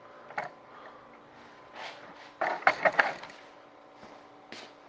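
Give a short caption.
Things being handled on a cluttered workbench: scattered knocks and clunks.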